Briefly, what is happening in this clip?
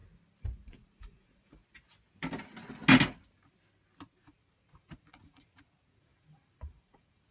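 Irregular soft knocks and clicks.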